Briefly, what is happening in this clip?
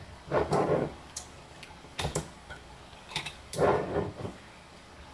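Clinks and knocks of kitchen items being handled: a glass swing-top bottle and metal measuring spoons knocking against each other and the counter, about eight separate sounds spread out with short pauses between.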